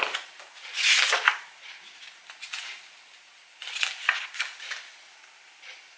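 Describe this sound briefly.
Packaging rustling and crinkling in short bursts as items are unwrapped and handled by hand.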